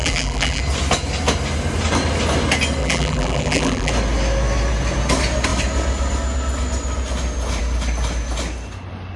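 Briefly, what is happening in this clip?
MBTA commuter rail push-pull train led by a Bombardier CTC-1B cab car. It opens with a short horn chord.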